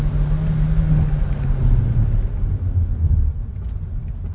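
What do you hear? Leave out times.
Volkswagen Taigun GT's 1.5 TSI turbo-petrol four-cylinder engine heard from inside the cabin with road rumble while driving.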